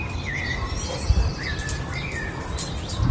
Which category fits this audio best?
Soundscapes > Nature